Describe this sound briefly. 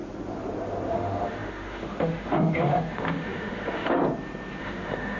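Scattered knocks and bumps.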